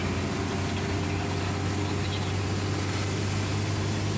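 Steady low drone of a vehicle's engine and road noise, heard from inside the cabin while driving.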